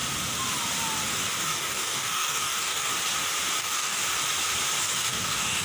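Heavy rain pouring down in a windstorm: a steady, even rush.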